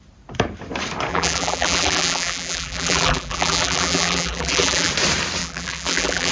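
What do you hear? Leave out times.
The plastic protective sheet of a diamond-painting canvas rustling and crinkling as it is handled.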